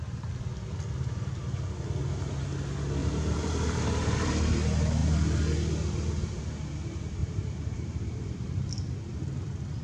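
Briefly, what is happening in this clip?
A motor vehicle passing by.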